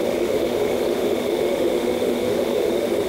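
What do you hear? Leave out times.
Steady room noise: a low hum and hiss with a few faint constant tones, unchanging throughout.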